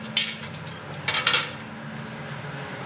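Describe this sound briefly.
Wooden spatula knocking and scraping against a large aluminium pot while thick chili con carne is stirred.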